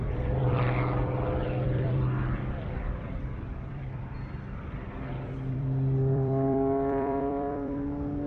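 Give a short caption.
MXS-RH single-engine propeller aerobatic plane flying its routine.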